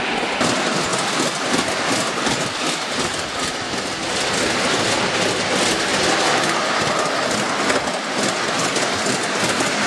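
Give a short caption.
Ride-on miniature railway train running, heard from on board: a continuous rattle of wheels on the track, with rapid clicks over the rail joints and a steady rush of noise behind them.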